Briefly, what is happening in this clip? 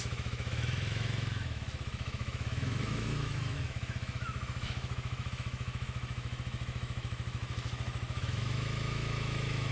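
KTM Duke 200's single-cylinder four-stroke engine running at idle with a steady pulsing beat. The engine note swells a few times as the throttle is opened.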